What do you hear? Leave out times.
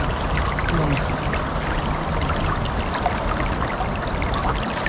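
River water flowing steadily, a continuous wash with small scattered ticks and splashes.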